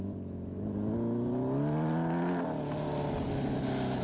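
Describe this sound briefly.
Honda Blackbird inline-four motorcycle engine in a dune buggy, revved hard and climbing in pitch in steps through the gears.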